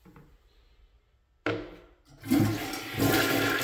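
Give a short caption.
American Standard Cadet toilet flushing. After a few quiet clicks.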